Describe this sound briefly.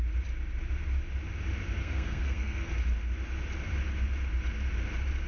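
Car driving at road speed, heard through a GoPro Hero 3 camera mounted on the car: a heavy, fluttering low rumble of wind and road noise over the engine and tyres.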